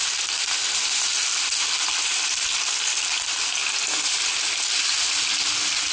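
Marinated chicken 65 pieces deep-frying in hot oil in a kadai: a steady, crackling sizzle.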